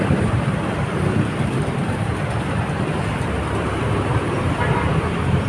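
Steady motor vehicle engine and traffic noise, a continuous low rumble with no clear events.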